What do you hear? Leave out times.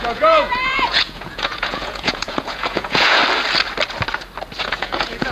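Players shouting to one another across an outdoor street hockey game, with frequent sharp clacks of hockey sticks hitting the ball and the asphalt court.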